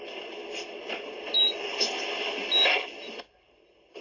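Pasta cooking water poured off into a sink, a steady rushing with a few knocks of the pot. The sound cuts out for under a second near the end.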